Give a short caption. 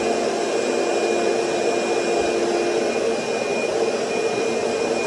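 Wet/dry shop vacuum running steadily as its hose is worked over a bare floor, a constant rush of air with a steady whine on top.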